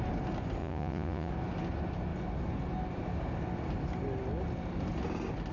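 Steady low rumble of a moving passenger train heard from inside the carriage, with faint voices.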